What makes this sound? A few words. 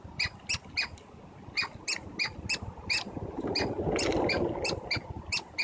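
squirrel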